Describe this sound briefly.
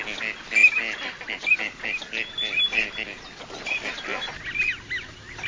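A flock of gadwall ducks calling.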